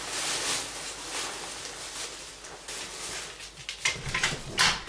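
Rustling and shuffling of a person and a dog moving about close by, clothing rustling, with a few light knocks and clicks near the end. No howling.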